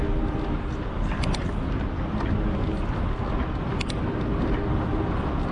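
Fat-tire bike rolling over packed dune sand, a steady low rumble of tire noise and wind on the microphone, with a couple of sharp ticks.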